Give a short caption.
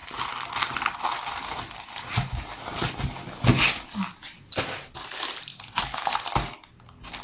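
Clear plastic packaging and a rolled canvas with its paper protective film crinkling and rustling as they are handled, with a few light knocks on the table.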